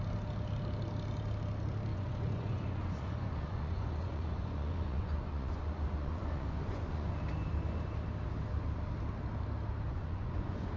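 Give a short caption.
Steady low rumble of road traffic on the bridge overhead.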